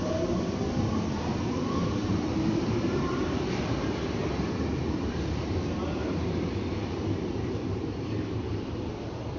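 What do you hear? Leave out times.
Berlin U-Bahn train pulling out of an underground station.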